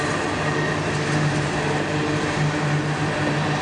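Empty coal hopper cars of a BNSF coal train rolling steadily past close by: a loud, continuous rumble of steel wheels on rail, with a faint high whine above it.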